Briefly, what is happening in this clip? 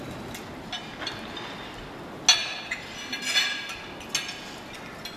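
Scattered clinks of cutlery and glassware at dining tables.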